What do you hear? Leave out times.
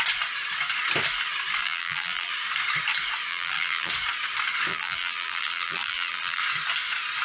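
LEGO domino-laying machine running: its electric motor and gear train whir steadily as it creeps forward.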